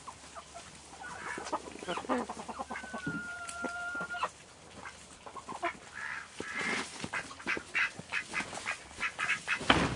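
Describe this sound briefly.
A flock of chickens and ducks calling close by: hens clucking and squawking, and ducks quacking, with a few longer held calls. Many short knocks and rustles from the birds pecking and moving in the hay run through it.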